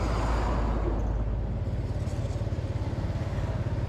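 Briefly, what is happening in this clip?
Steady low drone of a motorbike riding along a road, engine and wind together.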